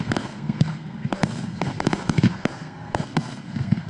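Aerial fireworks bursting in quick, irregular succession: a rapid string of sharp bangs, several a second.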